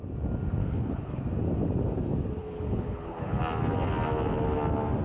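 Tiger Moth biplane's piston engine and propeller running steadily as the plane rolls along the runway, with a steady tone rising above the drone from about halfway through.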